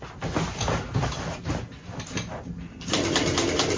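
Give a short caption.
Old Japanese-made Juki industrial sewing machine: faint rustling and knocks as stiff, crinkly banner material is shifted under the needle.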